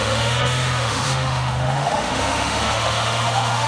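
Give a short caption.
Dodge Dakota pickup doing a burnout: the engine held at high revs, its pitch wavering up and down, while a rear tyre spins and squeals on the pavement.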